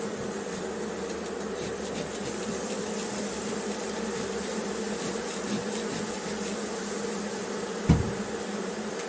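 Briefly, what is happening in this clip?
Honeybee colony humming steadily from an opened hive during a winter inspection.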